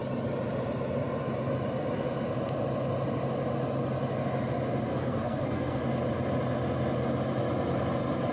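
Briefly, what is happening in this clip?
Diesel engine of a loaded Hino Euro 4 truck pulling up a dirt incline, a steady low drone as it approaches and passes.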